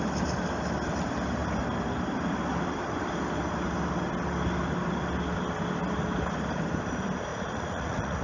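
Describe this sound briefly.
Bobcat 442D mini excavator's diesel engine running steadily while the upper structure swings round on its hydraulics.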